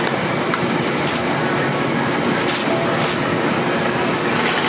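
Steady background noise of a busy street food stall, with a few sharp clicks scattered through it.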